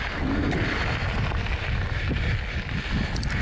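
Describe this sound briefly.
Wind buffeting the camera microphone as a mountain bike rolls along dry dirt singletrack, with the tyres crunching and small knocks as the bike goes over bumps.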